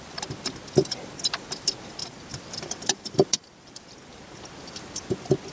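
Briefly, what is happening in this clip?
Small metal parts of a VTG turbocharger's variable-vane mechanism clicking and rattling as they are handled and moved by hand.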